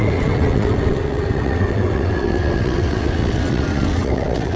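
Quad bike engine running while being ridden, its note falling slowly and steadily as the bike slows, over heavy wind and road noise.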